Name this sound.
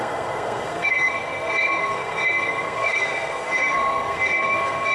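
crossing bell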